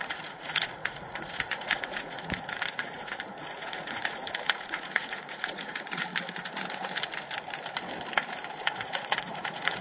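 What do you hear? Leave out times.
Steady underwater crackle made of many tiny, rapid clicks, with no single louder event.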